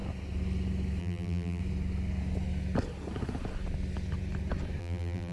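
Fishing boat's diesel engine running hard with a steady low drone, working under load to haul a grounded wooden fishing boat off into the water. A single sharp knock about three seconds in.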